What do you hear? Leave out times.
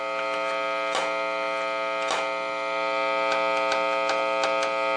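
Philips 470 cassette sound system switched on with a sharp click of its power selector.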